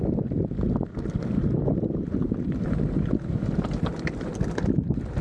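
Wind buffeting the microphone: a loud, uneven low rush with no clear engine tone.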